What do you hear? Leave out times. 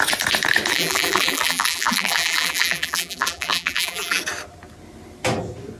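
A stir stick rattling and scraping in a small plastic tub of black cell activator paint, handled in nitrile gloves: a few single knocks.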